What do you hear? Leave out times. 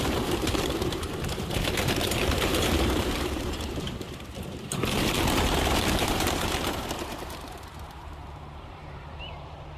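A flock of racing pigeons released from a metal transport crate.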